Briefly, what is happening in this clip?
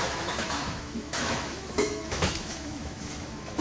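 Boxes of merchandise being unpacked by hand: cardboard and plastic wrap rustling and crinkling, with scattered clacks and knocks, over a steady low hum.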